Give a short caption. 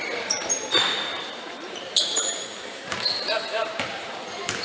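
Basketball game on a hardwood court: a ball being dribbled, many short high sneaker squeaks, and players and spectators calling out now and then.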